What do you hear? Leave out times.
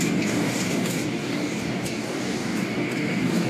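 Automatic car wash tunnel equipment running with a steady hum and hiss, heard from inside a car on the conveyor, with scattered light ticks throughout.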